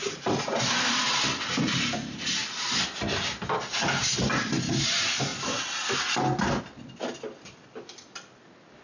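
Rustling and scraping of packaging as a boxed sewing machine in its hard case is lifted out, with scattered knocks and bumps; the handling noise dies away about six and a half seconds in.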